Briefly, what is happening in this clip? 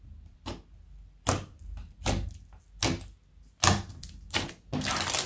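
Bead-filled crunchy slime being squeezed and kneaded by hand, giving dense crackling and squishing.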